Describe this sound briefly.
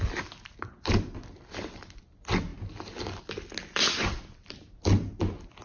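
Hands squeezing, stretching and kneading a large mass of glossy slime: irregular sticky squishing and crackling that comes in uneven clusters, with a couple of brief lulls.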